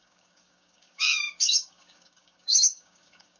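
A bird squawking in short, high-pitched calls: two close together about a second in, and one more about two and a half seconds in.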